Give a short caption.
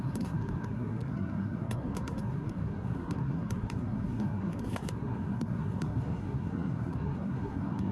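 Steady running noise inside the cabin of an E5 series Shinkansen: an even low rumble and rush from the moving train, with scattered faint clicks and ticks.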